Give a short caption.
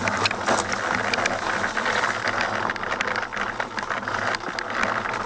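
Electric dirt bike ridden over a rough, rocky trail: continuous tyre and drivetrain noise with steady rattling from the bike's body and fender.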